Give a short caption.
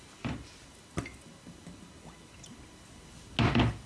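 A chef's knife chopping a white onion on a wooden chopping board.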